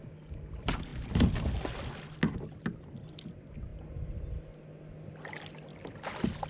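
Irregular splashes and knocks as a longnose gar, shot with a bowfishing arrow, is pulled in by hand on the line to the side of a kayak, over a steady low hum.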